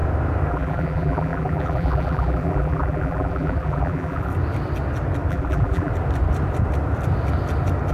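Steady outdoor background noise with a low rumble. About halfway through comes a quick series of faint, sharp high clicks, roughly three to four a second, lasting about four seconds.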